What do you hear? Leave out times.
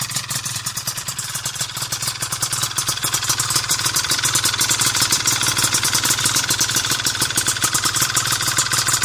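Piaggio Zip SP scooter's two-stroke engine, with a Malossi 172 cylinder kit, PM59 expansion-chamber exhaust and 35 mm Keihin PWK carburettor, running at idle while it warms up after a cold start. Its speed swells and sags a little.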